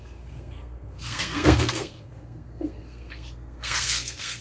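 A dull knock with a scrape about one and a half seconds in, then scuffing footsteps on a hard deck around four seconds in, over a low steady room hum.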